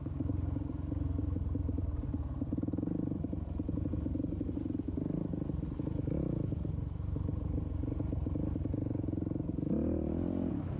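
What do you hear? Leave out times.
A vehicle engine running steadily.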